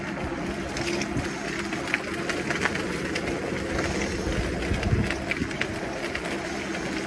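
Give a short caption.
Surly Wednesday fat bike's wide tyres rolling on wet pavement, a steady hum that rises and falls in pitch with speed, over wind rumble on the microphone.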